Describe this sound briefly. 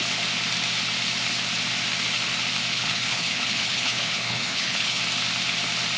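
Ground sausage, onion and green pepper sizzling steadily in a skillet, an even hiss with a faint steady hum underneath.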